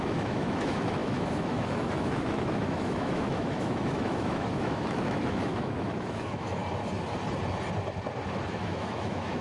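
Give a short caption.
Two express trains passing each other at speed.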